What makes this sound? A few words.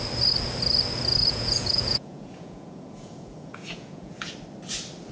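cricket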